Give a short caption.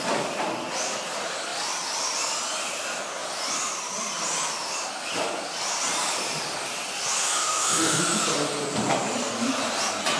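Radio-controlled kart's motor whining, its pitch rising and falling again and again as it speeds up and slows through the corners.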